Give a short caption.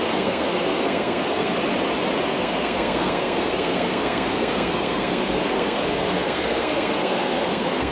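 Shallow river flowing over rock ledges.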